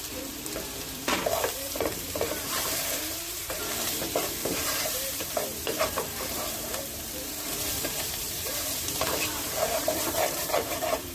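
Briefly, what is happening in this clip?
Boiled potato pieces frying in oil in a pan with a steady sizzle, while a spatula stirs and scrapes them against the pan, giving irregular scraping knocks.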